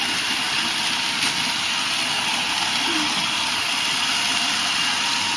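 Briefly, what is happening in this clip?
iRobot Roomba robot vacuum running steadily across a hardwood floor, its motor and brushes giving an even whirring hiss with a faint high whine. A couple of light clicks are heard.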